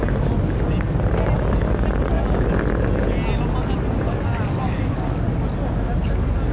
Soundscapes > Indoors
People chatting. You can hear voices of them like in a crowd Sound recorded while visiting Biennale Exhibition in Venice in 2025 Audio Recorder: Zoom H1essential